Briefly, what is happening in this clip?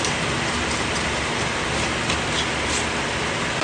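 Dust being cleaned off a computer motherboard: a few faint light clicks and taps.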